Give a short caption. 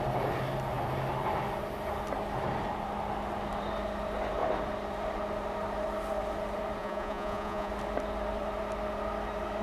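Electric commuter train running, heard from inside the passenger car: a steady hum and rumble.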